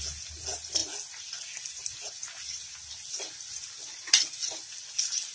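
Chopped ginger and green chillies frying in hot oil in a metal kadhai, sizzling steadily, while a spatula stirs them and scrapes and clicks against the pan, the sharpest scrape about four seconds in.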